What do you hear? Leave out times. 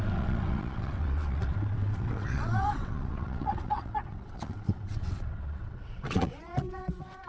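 Gas golf cart engine running steadily as the cart drives through snow.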